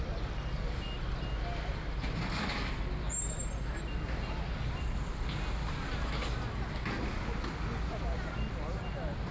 Walking through the traditional market, Traffic Sound
Binaural recordings, Sony PCM D50
8 July 2015, 07:01